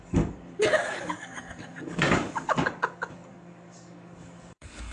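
A thump and a sharp crash as a cat leaps down a stairway, followed by someone laughing.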